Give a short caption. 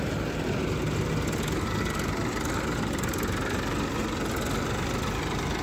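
Tractor diesel engines running steadily under load, driving soil loader machines that cut and lift earth into a trolley.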